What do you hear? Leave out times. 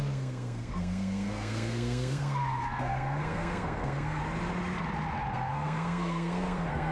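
Volvo 940 turbo's four-cylinder engine pulling in third gear through a drift, its pitch rising and falling with the throttle but staying in a fairly narrow band, with tyres squealing over it. Third gear is too long for the car, leaving the engine low in its revs.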